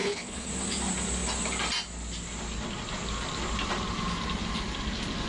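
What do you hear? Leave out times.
Tofu frying in hot oil in a wok, a steady sizzle.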